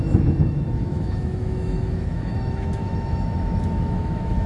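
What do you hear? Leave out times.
Airbus A319 cabin noise while taxiing to the gate: a steady low rumble of idling jet engines and air-conditioning.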